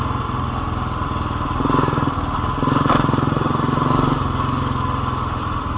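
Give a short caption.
Royal Enfield Lightning 535's single-cylinder engine running as the bike is ridden on the road.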